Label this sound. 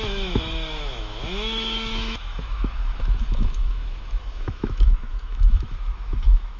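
chainsaw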